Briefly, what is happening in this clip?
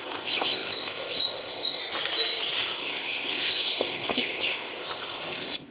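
Small birds chirping and singing, with quick high trills.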